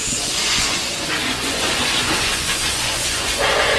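A steady, loud hiss with a low rumble beneath it.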